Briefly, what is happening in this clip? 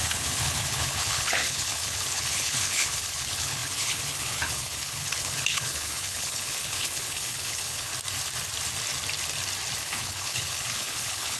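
Onion-tomato masala with ginger frying in a metal kadai, sizzling steadily while a metal spoon stirs and scrapes the pan.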